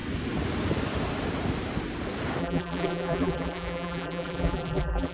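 Small waves breaking and washing up onto a sand-and-pebble shore, with gusts of wind buffeting the microphone.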